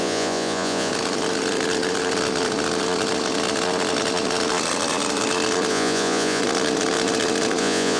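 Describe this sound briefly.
Echo CS-310's 30.5cc two-stroke chainsaw engine being pull-started with the choke pushed back in: a few short rattling pulls.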